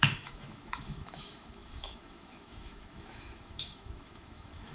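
Scattered clinks, taps and scrapes of a spoon and hands on steel dinner plates, with a sharp knock just after the start and another bright clink near four seconds in.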